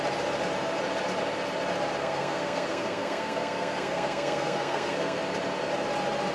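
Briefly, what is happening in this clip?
2021 Kubota MZ755 tractor's diesel engine running at a steady speed, heard from inside the cab as the tractor drives slowly through tall grass.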